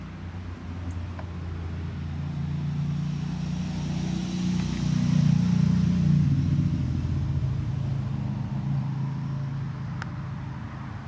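A motor vehicle's engine running as it passes, swelling to its loudest about five and a half seconds in and then fading.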